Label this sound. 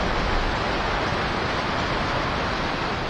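rapids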